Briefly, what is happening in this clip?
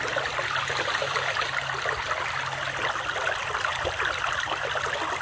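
Small woodland creek running over rocks, a steady rush and splash of water.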